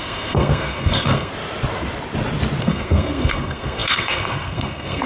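A metal spoon clinking and scraping wet cat food out of a tin onto a ceramic saucer: a handful of short, light clicks and knocks, the loudest about half a second in.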